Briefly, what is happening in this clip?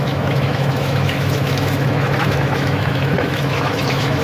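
Tap water running steadily onto okra pods in a plastic tub while a hand rubs and stirs them.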